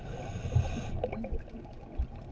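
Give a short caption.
Scuba regulator breathing underwater.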